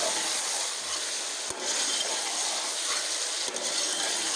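Chicken and tomatoes frying in hot ghee in a metal pot, a steady loud sizzle, with a perforated steel spoon scraping and stirring against the pot.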